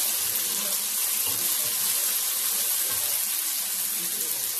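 Chopped onions frying in hot oil in a steel kadai, giving a steady sizzling hiss as they are stirred with a wooden spatula and sautéed toward golden brown.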